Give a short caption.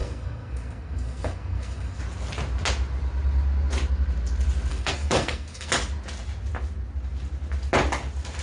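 Plastic shrink-wrap being pulled and peeled off a new mattress.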